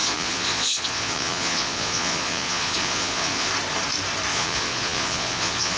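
Steady rain with scattered drops tapping on a wet surface close by, and one sharp, much louder tap about half a second in.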